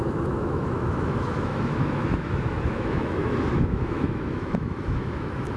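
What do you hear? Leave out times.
Boeing 737's CFM56 jet engines running at taxi power.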